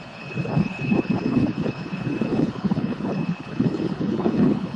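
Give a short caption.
Twin-engine jet airliner on landing approach with gear down, its engines a low rumble that swells and fades unevenly over a thin steady high whine.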